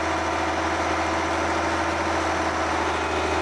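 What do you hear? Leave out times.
Albach Diamant 2000 mobile wood chipper running, its 770 hp six-cylinder engine working under load while chipping.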